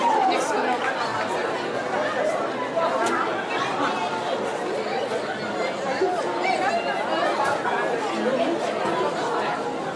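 Classroom chatter: many students talking at once in a continuous, overlapping babble, with no single voice standing out except a slightly louder one about half a second in.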